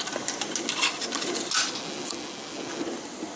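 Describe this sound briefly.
Hand screwdriver turning a small screw in the plastic shock mount of an RC truck.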